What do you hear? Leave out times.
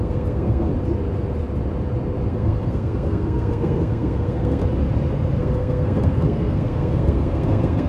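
Osaka Metro 24 series train running, heard from inside the car: wheel and rail noise under the whine of its Hitachi IGBT inverter and traction motors, which rises slowly and steadily in pitch as the train gathers speed.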